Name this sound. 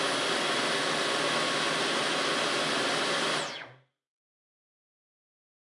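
vacuum cleaner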